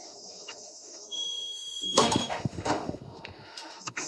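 Hotronix heat press giving a short beep, then being opened and its lower platen slid out on its drawer: a cluster of clunks and a sliding rattle about two seconds in.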